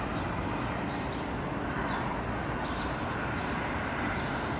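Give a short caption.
Distant steam train.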